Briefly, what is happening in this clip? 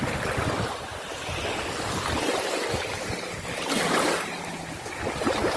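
Small waves washing onto a sandy shore, with some wind on the microphone.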